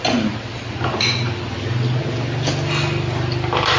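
A utensil clicks sharply against a ceramic bowl, followed by a few lighter clicks of chopsticks and spoons and eating noises. From about one and a half seconds in, a low steady hum lasts about two seconds and stops just before the end.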